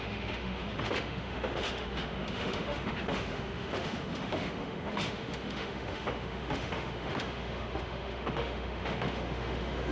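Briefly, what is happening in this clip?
Passenger coaches rolling slowly past on jointed track, their wheels clicking and knocking irregularly over the rail joints.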